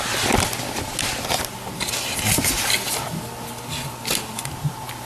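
Plastic Breyer model horses being handled and moved: a few sharp clicks and taps with faint rustling and scraping in between.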